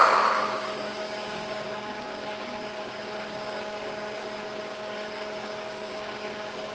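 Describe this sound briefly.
Steady electrical hum made of several fixed tones.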